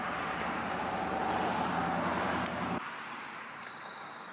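Steady outdoor background noise with no clear single source, cutting off abruptly about three seconds in to a quieter background.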